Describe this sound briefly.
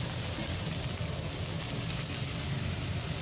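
Beef, garlic and vegetables sizzling in a stainless steel frying pan over a gas flame, with metal tongs clicking and scraping against the pan as they are stirred.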